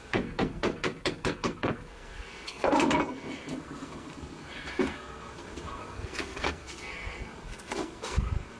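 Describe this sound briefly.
Knocks and clatter of wooden railing parts and hand tools being handled.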